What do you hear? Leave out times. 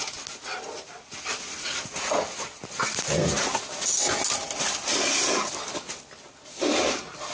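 A Dogo Argentino and a Patterdale terrier wrestling on loose dirt: irregular scuffling and short dog noises.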